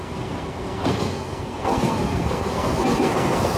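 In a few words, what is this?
train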